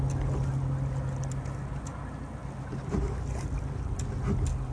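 A small fishing boat's motor running with a steady low hum that weakens about two seconds in, with scattered light ticks over it.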